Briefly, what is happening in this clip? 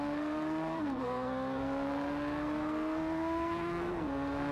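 Suzuki Hayabusa's inline-four engine under hard acceleration, heard from the rider's seat.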